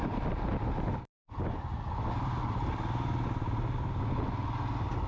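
Motorcycle engine running steadily while riding along, heard from the rider's seat. The sound cuts out completely for a moment about a second in, then resumes.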